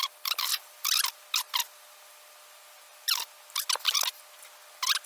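Computer mouse clicking: about ten short clicks in two bunches, a few seconds apart, as points are set along an outline.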